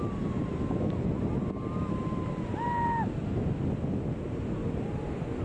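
Wind buffeting the microphone over the steady rush of breaking surf. High, drawn-out cries from people in the waves sound above it: one long call held for about two seconds at the start, a short rising-and-falling cry about three seconds in, and a brief one near the end.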